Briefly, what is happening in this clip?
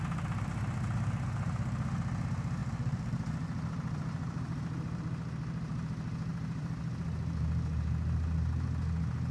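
Homemade tractor's engine running steadily as it pushes and spreads soil with its front blade.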